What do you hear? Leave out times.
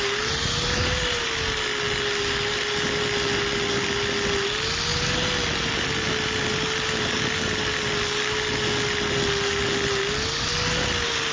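A 4-inch angle grinder with an 80-grit flap wheel runs continuously, grinding the rubber side lugs off an RC crawler tire's sidewall.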